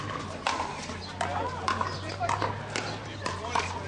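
Pickleball paddles hitting hard plastic balls, giving sharp hollow pops at irregular intervals from several games at once. Players' voices carry across the courts between the hits.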